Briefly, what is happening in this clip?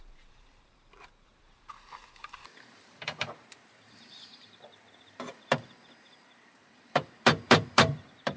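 Small hard objects being handled: scattered sharp clicks and knocks.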